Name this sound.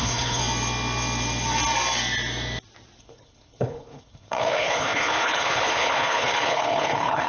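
table saw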